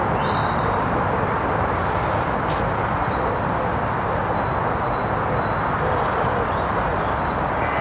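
Woodland ambience: a steady rushing hiss with small birds chirping, brief high chirps and quick clusters of high ticks recurring every second or two.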